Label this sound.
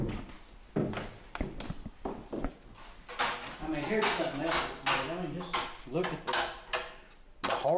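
footsteps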